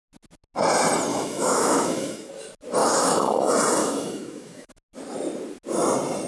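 A person breathing slowly and softly close to the microphone: a few long breaths with short pauses between them.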